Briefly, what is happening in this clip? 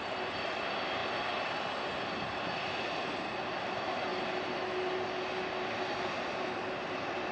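Jet engines of a Boeing 747 freighter running as it rolls slowly along the ground: a steady, even rushing noise with a faint steady whine over it.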